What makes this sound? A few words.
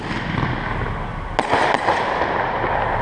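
fireworks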